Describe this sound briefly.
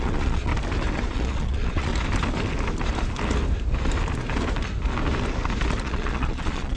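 Fast mountain-bike descent heard on an action camera: wind buffeting the microphone, with tyres crunching over dirt and gravel and the bike rattling over bumps.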